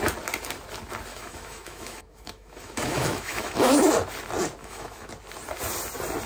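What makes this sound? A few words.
clothing rustle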